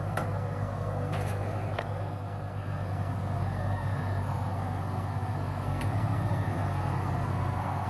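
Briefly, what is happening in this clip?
Jeep Cherokee XJ's engine running low and steady as it crawls over rocks, with a few sharp knocks along the way.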